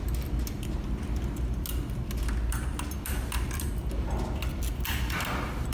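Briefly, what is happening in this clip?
Small metal clicks and taps at irregular intervals as tweezers and a wire threader work against the looper parts of a Juki MO-6700DA serger during threading, over a low steady hum.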